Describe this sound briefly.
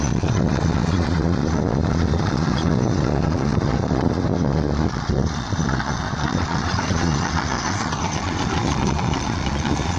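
Crawler bulldozer working: its diesel engine running steadily under load, with the clatter of its steel tracks as it moves over the earth.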